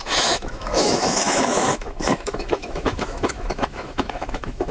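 Close-miked slurping and chewing of instant noodles in soup: one long slurp about a second in, then wet chewing with many quick mouth clicks.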